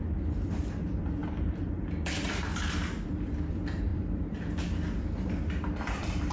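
Small clicks and rustles of tools and a plastic case being handled, with a louder rustle about two seconds in, over a steady low hum.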